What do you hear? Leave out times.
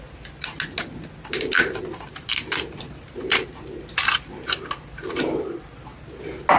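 Light plastic clicks and rattles as the louvre insert of a car air vent diffuser is handled and pressed apart.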